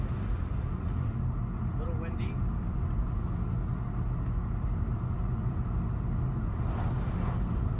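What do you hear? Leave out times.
Steady road noise of a car driving on a rough asphalt back road, heard inside the cabin: a constant low rumble of engine and tyres.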